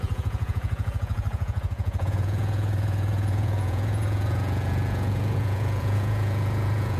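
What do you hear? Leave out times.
Engine of a side-by-side utility vehicle running as it drives slowly across grass.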